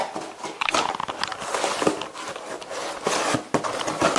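Cardboard box packaging being handled and rummaged through: irregular rustling and scraping of cardboard, with a few sharp knocks.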